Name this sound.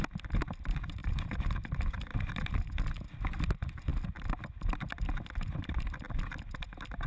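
running dog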